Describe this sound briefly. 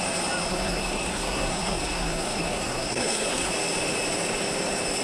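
Parked Citilink Airbus A320 jet airliner's turbines running with a loud, steady, high-pitched whine, with a crowd's voices under it.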